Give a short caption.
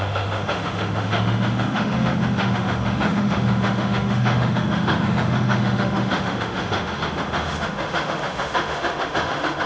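Central Railroad of New Jersey No. 113, an 0-6-0 steam locomotive, approaching and working steam with a continuous hiss.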